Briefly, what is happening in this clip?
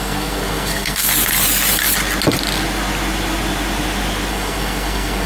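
A spatula scraping and flicking across wet spray paint on paper.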